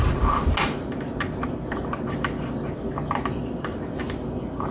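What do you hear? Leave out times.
Handling of a glass dropper bottle at a lab bench.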